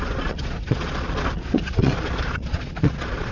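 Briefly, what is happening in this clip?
Hands rubbing and rolling semolina grains in a wide bowl: a dry, gritty rustling scrape with many small scattered clicks. Later the grains are rubbed and shaken through a round wooden-rimmed sieve.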